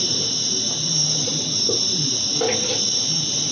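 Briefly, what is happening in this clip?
Night insect chorus: a steady, unbroken high-pitched shrilling, with a scattered handful of short soft clicks and taps over it.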